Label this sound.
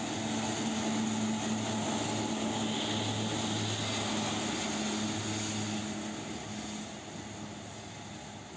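freight train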